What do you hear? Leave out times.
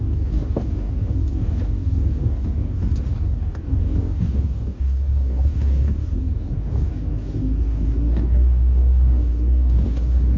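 Off-road jeep driving over a rough lava track: a loud, continuous low engine rumble with road noise.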